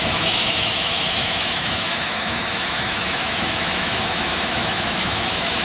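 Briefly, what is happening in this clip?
Steam hissing steadily from the BR Standard Class 7 locomotive 70000 Britannia as it stands at the platform, escaping around its cylinders, wheels and front buffer beam.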